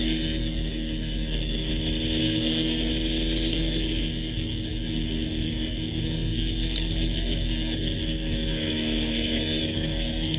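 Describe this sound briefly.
A small plane's engine droning steadily in flight, heard inside the cabin: a hum of several pitched tones that waver slightly, over a steady rush of air noise.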